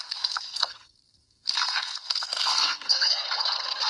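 Wet, crunchy mouth sounds of someone sucking and chewing on sticky candy, broken by a brief near-silent gap about a second in.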